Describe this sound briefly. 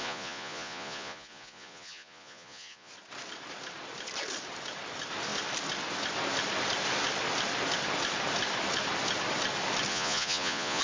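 Carton folder-gluer running at production speed: a loud, steady mechanical clatter of belts, rollers and carton blanks.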